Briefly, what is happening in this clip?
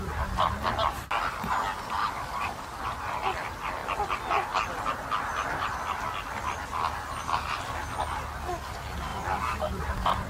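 A flock of greater flamingos calling: a dense, continuous chorus of goose-like honking and gabbling from many birds at once.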